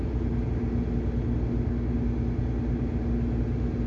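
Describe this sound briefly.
Ship's diesel engines and machinery running steadily: a constant low rumble with a steady hum tone over it.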